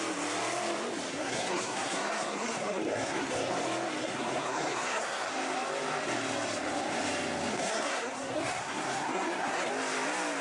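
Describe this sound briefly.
Dirt late model race car's V8 engine at speed, its pitch rising and falling over and over as the car laps the dirt oval.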